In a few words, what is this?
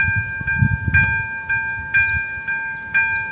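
crossing bell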